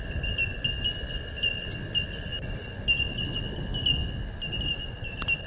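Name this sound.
insect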